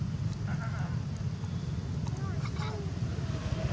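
Macaques giving short, high squeaky calls that fall in pitch, in a couple of brief bouts: one about a second in and another in the second half, over a steady low rumble.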